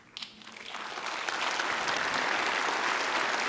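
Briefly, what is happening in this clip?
Audience applause.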